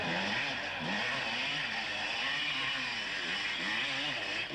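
Enduro motorcycles' two-stroke engines revving, their pitch swinging up and down about once a second as the throttle is worked.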